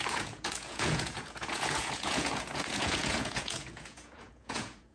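Clear plastic bag crinkling and rustling as black slime is pulled out of it, in irregular crackles that stop about four seconds in.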